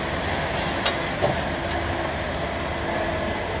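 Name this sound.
machine hum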